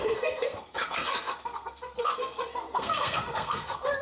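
Several hens clucking.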